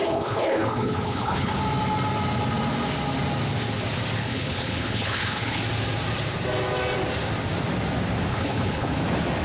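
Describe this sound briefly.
Diesel locomotive horn blowing for a grade crossing.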